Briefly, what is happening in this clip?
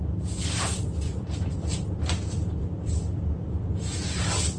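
Scattered short handling sounds and a few sharp knocks as a wet combination whetstone is turned over to its finer side.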